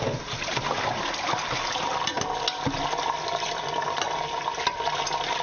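Kitchen faucet running water into a large stainless steel stockpot as it is rinsed and filled, a steady pour with a ringing tone from the pot. A few sharp clicks fall now and then.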